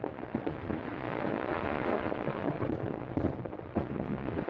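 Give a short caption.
Aerial firework shells bursting: a steady run of sharp bangs and pops over a dense crackling hiss that swells and fades several times.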